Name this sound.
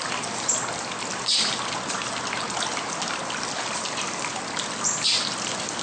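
bird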